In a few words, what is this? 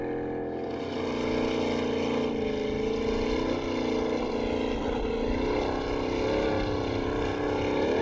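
powerboat engine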